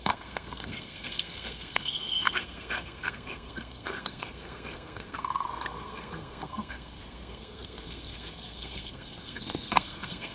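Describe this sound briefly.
Small wild songbirds singing.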